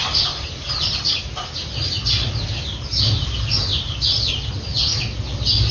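Chickens calling in the background: a steady run of short, high-pitched peeping calls, one or two a second, over a low steady hum.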